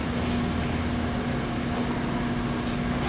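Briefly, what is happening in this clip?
A steady mechanical hum with a constant low tone, unchanged throughout, and a couple of faint knocks.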